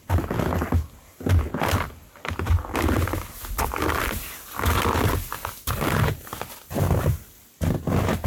Walking up and down wooden steps with snow on them at different speeds.